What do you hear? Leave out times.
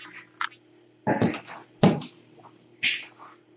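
Irregular thumps and knocks with short bursts of rustling.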